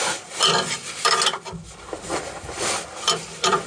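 Wrench turning the nut on a spring-brake caging bolt: a series of short metal-on-metal strokes, unevenly spaced, as the nut is worked along the bolt's square Acme thread.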